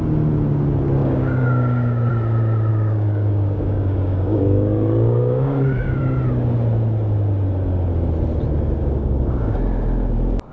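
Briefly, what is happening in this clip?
Suzuki Hayabusa's inline-four engine running on the road, its pitch sinking slowly as the rider eases off.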